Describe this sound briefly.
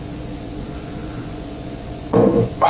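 Home-brewed beer poured quietly from a bottle into a pint glass, over a faint steady hum.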